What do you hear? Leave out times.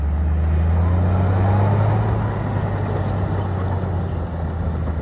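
Heavy diesel engine of earthmoving machinery running hard under load.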